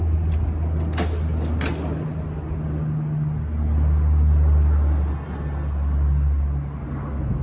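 Railway yard point lever being thrown by hand: a few sharp metallic clanks about half a second in, over a steady low rumbling hum that swells and fades.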